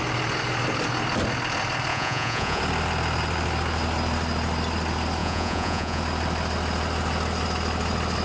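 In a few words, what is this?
diesel truck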